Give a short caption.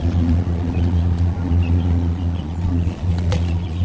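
Scattered short bird calls, among them chickens, over a steady low hum.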